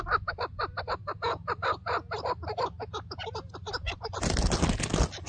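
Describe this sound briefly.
Chukar partridges calling.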